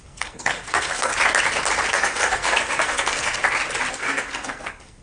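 Audience applauding: many hands clapping. The applause starts about half a second in and dies away shortly before the end.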